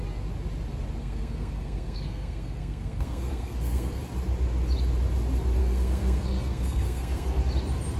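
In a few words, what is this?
traffic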